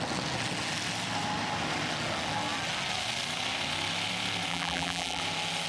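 Several V8 demolition derby car engines running and revving, their pitch rising and falling, over a steady hiss.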